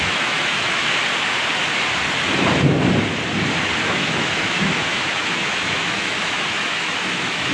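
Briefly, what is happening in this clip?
Heavy tropical rain pouring steadily onto the ground and rocks and running off a roof edge.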